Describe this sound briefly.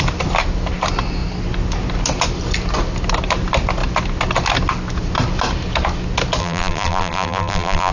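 Typing on a computer keyboard: irregular runs of quick key clicks with short pauses between them.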